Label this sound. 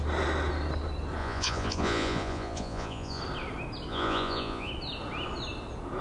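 breathing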